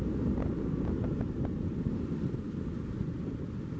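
Steady low rumble of wind buffeting the microphone, with a few faint light ticks early on.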